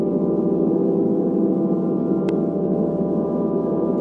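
Sustained gong-like ambient drone: many steady tones ringing together without a break. One sharp click about two and a half seconds in.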